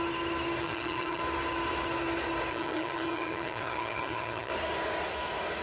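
Indian Pacific passenger train, hauled by an NR class diesel locomotive, rolling across a railway bridge: a steady rumble of wheels on rails, with a steady hum that fades about three and a half seconds in.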